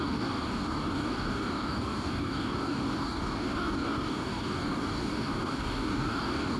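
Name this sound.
underwater noise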